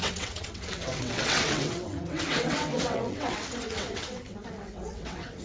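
Indistinct chatter of several people in a room, with a couple of sharp clicks at the start and a short rustle just under one and a half seconds in.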